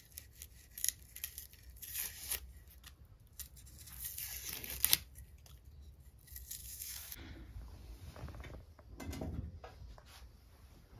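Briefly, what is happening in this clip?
A knife peeling raw potatoes.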